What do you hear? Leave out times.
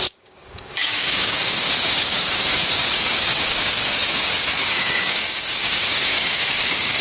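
Handheld angle grinder cutting through a steel bearing ring.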